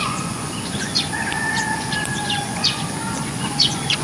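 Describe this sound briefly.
Roosters crowing faintly, several times, with small birds chirping in short high notes between the crows.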